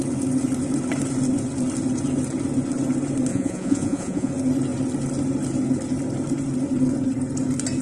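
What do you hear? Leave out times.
Sardines in tomato sauce simmering in a stainless steel pot, bubbling and sizzling over a steady low hum.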